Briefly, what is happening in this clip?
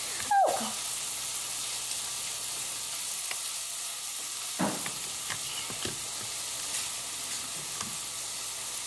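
A young girl's voice.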